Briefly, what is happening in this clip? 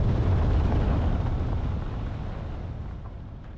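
A vehicle driving along a gravel forest road: steady engine and tyre rumble, with wind buffeting the microphone.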